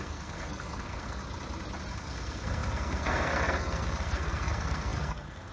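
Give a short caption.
Tractor engine running steadily as it tows a boat trailer, in several short stretches with abrupt jumps in level between them.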